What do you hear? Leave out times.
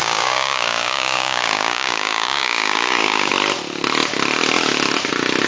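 Dirt bike engines revving hard as the bikes climb a steep dirt trail, the pitch rising and falling with the throttle.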